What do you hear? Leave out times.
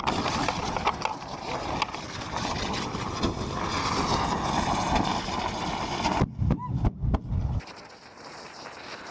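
A pyrotechnic fuse and charges burning with a dense hiss and crackle, with sharp bangs from hydrogen-filled balloons exploding.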